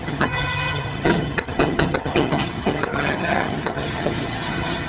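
A heavy butcher's knife chops beef on a wooden chopping block in a string of irregular, sharp chops.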